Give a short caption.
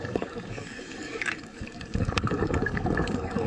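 Underwater water noise around the camera.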